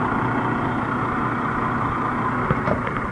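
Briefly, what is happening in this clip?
An engine running steadily.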